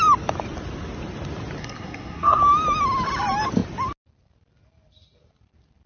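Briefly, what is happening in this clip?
Baby rhesus macaque crying.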